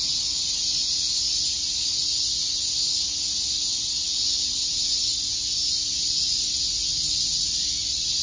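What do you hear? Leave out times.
Chorus of cicadas calling together, a steady, unbroken high-pitched hiss.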